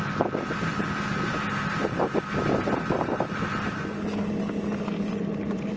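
Zubr portable forced-air heater running with a steady hum, blowing hot air through a metal duct onto a frozen car's oil sump to thaw it. A few short knocks come about halfway through.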